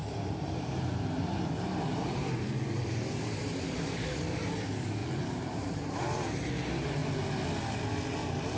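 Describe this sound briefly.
Dirt modified race cars' V8 engines running hard around a dirt oval, their pitch rising and falling again and again as they lift and accelerate through the turns.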